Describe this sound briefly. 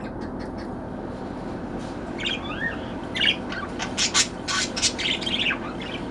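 Pet budgerigars in a cage chattering and squawking: bursts of rapid, sharp chirps and squawks come in several clusters with short pauses between them.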